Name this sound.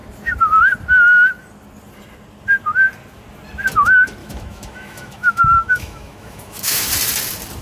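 whistling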